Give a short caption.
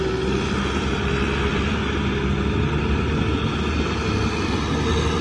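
Kubota M6040SU tractor's four-cylinder diesel engine running steadily under load as it works through a flooded, muddy paddy with a rear implement.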